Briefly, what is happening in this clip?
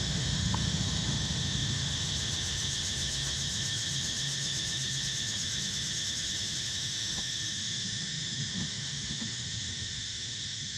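A dense, steady chorus of insects, high-pitched and unbroken, over a low rumble.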